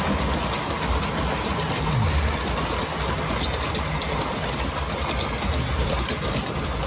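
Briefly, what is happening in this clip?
Model diesel locomotive and a rake of tank wagons running along a model railway layout: a steady low running sound from the train.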